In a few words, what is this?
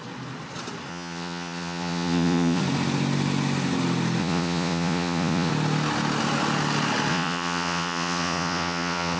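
truck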